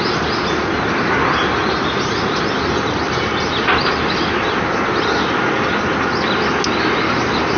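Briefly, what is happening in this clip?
Steady distant rumble of tugboat engines working a large ship alongside the dock, under an even outdoor noise.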